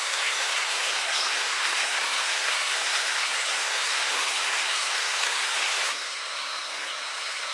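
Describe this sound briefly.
Shallow river water running over rocks: a steady rushing and trickling.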